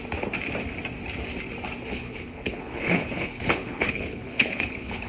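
Handling noise as a canvas laundry-hamper bag is fitted onto its wheeled metal frame: light rustling of the fabric and a few sharp small clicks and knocks, most of them between about three and four and a half seconds in.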